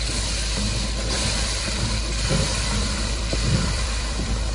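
Curry base of fried onions, spices and tomatoes sizzling and hissing in a hot pot as tomato sauce goes in, the hiss getting louder about a second in.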